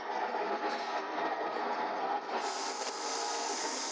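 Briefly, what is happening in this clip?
Mobile truck-loading belt conveyor running: a steady hum from its drive with the belt rattling over its rollers as it carries a heavy jute bag up the incline.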